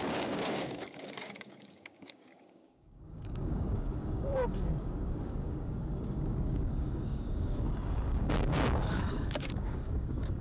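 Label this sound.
car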